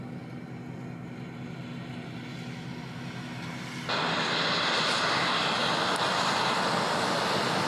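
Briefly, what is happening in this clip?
Steady traffic noise from vehicles on a snowy highway.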